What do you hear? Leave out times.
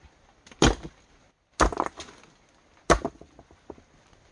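Rocks thrown down one at a time onto a pile of stones, each landing as a sharp clack of stone on stone with a short rattle after it.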